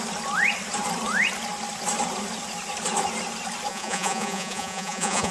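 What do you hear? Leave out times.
Water trickling and splashing from a thin plastic tube fed by a mini water pump, over a steady hum from the small pump motor.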